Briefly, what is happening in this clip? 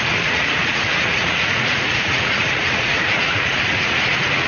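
Textile mill machinery running: a steady, unbroken mechanical din that is dense and even throughout.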